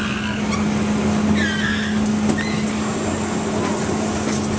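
Rock-N-Roll carnival ride running: a steady mechanical hum under a wash of machine noise, with a couple of short high squeals, one at the start and one about one and a half seconds in.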